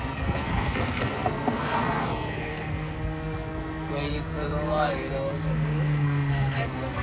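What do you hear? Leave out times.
Car traffic on a city street, with wind on the microphone.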